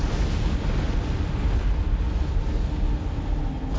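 Long, loud rumbling roar of a large explosion's blast wave, a dense rush of noise strongest in the deep lows, its hiss thinning out near the end.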